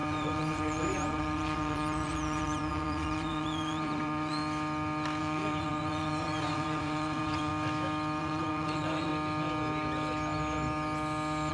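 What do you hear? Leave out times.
Hot air rework station blowing steadily on a phone circuit board to heat and desolder the SIM card holder, with a steady electrical hum.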